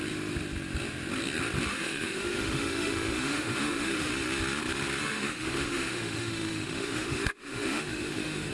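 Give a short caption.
Race quad (ATV) engine running hard, its pitch rising and falling with the throttle and gear changes over a rough trail, heard from the rider's helmet camera.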